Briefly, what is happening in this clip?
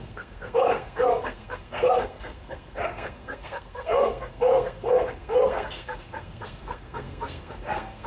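Dog barking in short volleys of two to four barks, with pauses between volleys.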